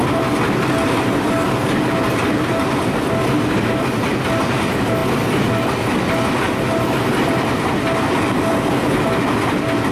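Japanese level-crossing warning bell dinging at an even, steady rate, over the running rumble and wheel clatter of a passing stainless electric commuter train, a Tokyu 5050-4000 series.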